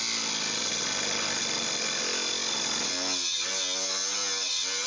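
Electric angle grinder grinding steel, its disc pressed against a welded nut and plate on the inner rocker to clear room for a new rocker panel. The grinding noise is loud and steady, and about halfway through the motor's whine comes forward and dips slightly a couple of times as the disc is bearing on the metal.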